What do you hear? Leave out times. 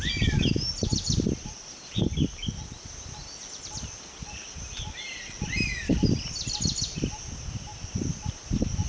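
Forest ambience: a steady high-pitched insect drone.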